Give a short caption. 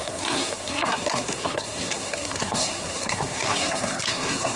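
Silicone spatula scraping and knocking against a stainless steel cake ring while pressing and spreading a soft cream-and-sponge filling: irregular clicks and wet scrapes, with a faint steady hum underneath.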